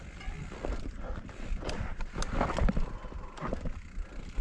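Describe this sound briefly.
Mountain bike riding down a forest singletrack: tyres rolling over dirt, roots and rocks with frequent knocks and rattles from the bike.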